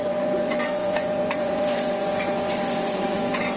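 5 HP masala grinding machine running steadily while grinding dry red chillies: a constant motor hum with an irregular clatter of sharp ticks from the pieces being broken up inside.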